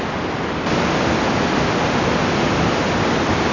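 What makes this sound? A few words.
river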